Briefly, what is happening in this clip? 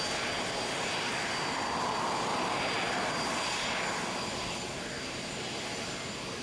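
Airbus A320-family twin-jet airliner's engines running on the runway.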